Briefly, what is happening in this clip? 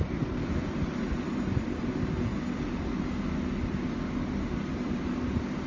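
Crane's diesel engine running steadily, a low, even hum.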